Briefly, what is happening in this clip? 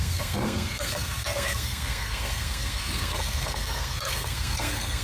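A metal spoon and ladle clink and scrape against a small bowl and an aluminium pot as beef is stirred in the pot, in sharp irregular taps over a steady sizzle of the food frying.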